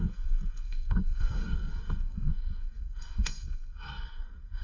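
Close-up movement noise from a body-worn camera: scuffing and rustling in dry leaves and knocks from gear handling, with one sharp snap about three and a half seconds in.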